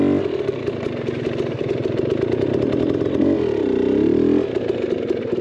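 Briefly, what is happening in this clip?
KTM 300 XC's two-stroke engine revving up and down with bursts of throttle over rough ground.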